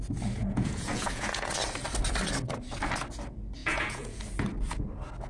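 Paper pages of a bound catalogue rustling and brushing as they are turned and handled by hand, with faint irregular taps.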